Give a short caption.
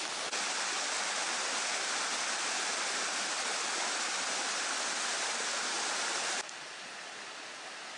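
Steady rush of flowing stream water.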